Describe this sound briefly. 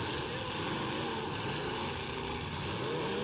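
Several unmuffled demolition derby hobby stock cars revving hard, their engine notes rising and falling over one another as they reverse and ram.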